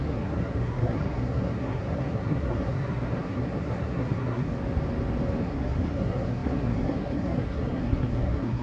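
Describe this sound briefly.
Steady electrical hum and fan noise from a running variable frequency drive and its control panel.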